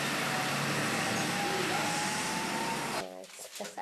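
Steady outdoor background noise, a rushing hiss with a low hum, which cuts off abruptly about three seconds in. A person's voice follows in a quieter room.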